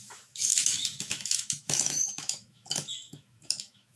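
Paintbrushes and a cardboard cutout being handled on a craft table: a scraping slide of cardboard and irregular light clicks and taps of the brushes being picked up and set down.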